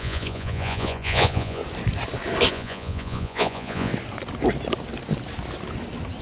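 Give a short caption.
Puppies scuffling and playing on dry grass: scattered short rustles and scuffs, with a few small puppy sounds.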